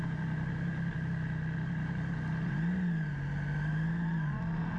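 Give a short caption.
Motorbike engine running under way.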